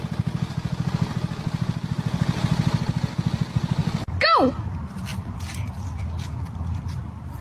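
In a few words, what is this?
string trimmer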